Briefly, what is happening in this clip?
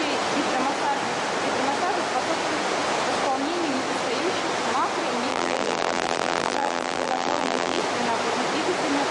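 Steady rushing and bubbling of water from a swimming pool's underwater hydromassage jet churning the surface.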